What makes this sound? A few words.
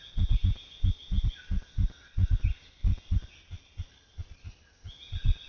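thumps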